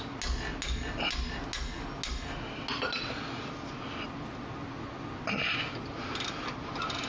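About eight sharp metal-on-metal hammer blows, roughly two a second, in the first three seconds. The hammer is striking a ratchet to break loose a stubborn 14 mm rear brake caliper bolt. Softer tool handling clatter follows.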